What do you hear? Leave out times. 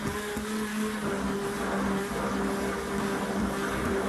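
Handheld stick (immersion) blender running in thick hot-process soap batter, its motor giving a steady hum as it stirs down the self-heating, bubbling soap during the cook.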